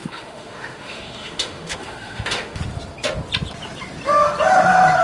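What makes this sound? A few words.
rooster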